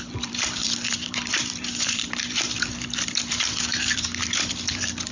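Tape being peeled and torn off in pieces and handled close to the microphone: crinkling and tearing with sharp clicks, the strongest about once a second.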